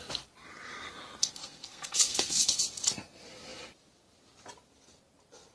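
Stainless steel pot lid wrapped in aluminium foil being handled and set back on the pot: foil rustling and metal scraping and clinking for about three seconds, then a few faint clicks.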